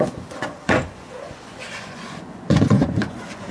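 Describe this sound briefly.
Plastic cordless power-tool battery packs being slid onto wooden rail blocks, knocking and scraping against the wood.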